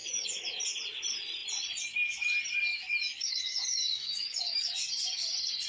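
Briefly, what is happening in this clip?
European goldfinches singing together: a continuous stream of fast twittering notes and buzzy trills with no break.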